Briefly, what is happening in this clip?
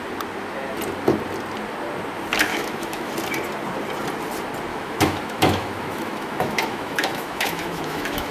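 Irregular short knocks and clicks, a dozen or so, over steady background room noise.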